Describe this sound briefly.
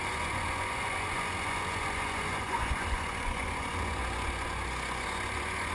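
Racing kart engine running at speed over the rumble of wind on the onboard camera, its pitch rising and falling as the driver works the throttle through the turns.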